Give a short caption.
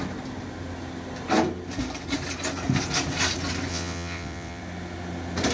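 Compact track loader (tracked skid steer) diesel engine running steadily as the machine drives forward, with several short sharp knocks and clanks from the tracks and grapple bucket.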